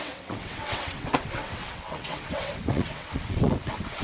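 Footsteps and scuffs on a stone spiral staircase, with handling knocks from a handheld camera. There is a sharp click about one and a half seconds in, and a run of low, irregular thumps near the end.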